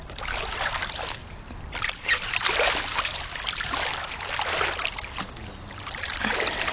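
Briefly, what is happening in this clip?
Lake water lapping and sloshing right at the microphone, which sits at the surface of choppy water, with irregular splashes throughout over a steady low rumble.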